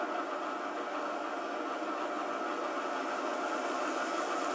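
Phoenix PB-11 sound system in a G-scale USA Trains SD70MAC model locomotive playing its diesel engine sound, a steady whirring run with no deep bass, from the model's small onboard speaker.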